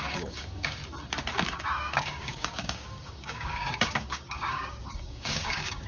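Metal loaf tins clinking and knocking against one another as they are picked up and loaded into a clay dome bread oven: irregular sharp clinks.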